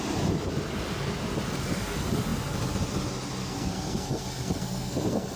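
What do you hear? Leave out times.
Excavator diesel engine running steadily under working load as the machine digs and swings mud, with wind buffeting the microphone.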